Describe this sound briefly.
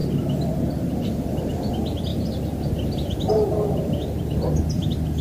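Small birds chirping, many short high twittering calls scattered throughout, faint over a steady low outdoor rumble.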